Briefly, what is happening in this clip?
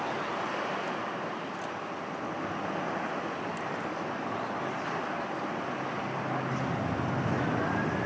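Jet engines of a Boeing 767-300 airliner running while it taxis, a steady rush of jet noise.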